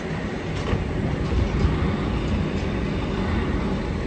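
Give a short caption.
Diesel coach engine idling with a steady low rumble, and a few short knocks and clicks as suitcases are loaded into its luggage hold.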